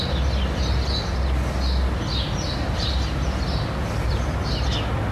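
Birds chirping in short high calls a few times a second over a steady low rumble.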